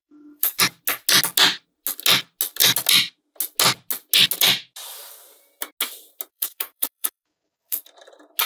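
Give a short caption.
Small magnetic balls clicking and snapping together as strips of them are pressed onto a slab of balls.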